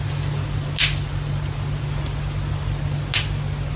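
Two short, sharp clicks a little over two seconds apart, the first the louder, over a faint steady low hum.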